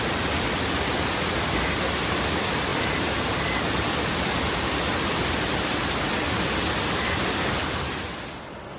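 Thirparappu Falls in heavy flow: a steady roar of falling water. A little over eight seconds in it cuts to a quieter, duller rush of water.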